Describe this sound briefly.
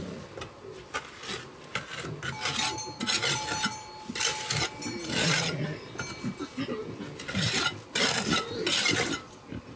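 Steel trowel scraping and smoothing wet cement mortar over the joints of a brick wall.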